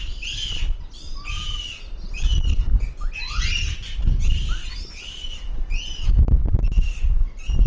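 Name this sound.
animal calls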